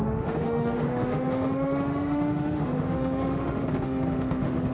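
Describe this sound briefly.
BMW S1000RR's inline-four engine running under way.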